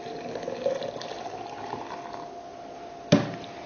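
Warm juice punch being poured through a sieve into a glass carafe, a faint trickling and dripping of liquid. A single sharp knock comes about three seconds in.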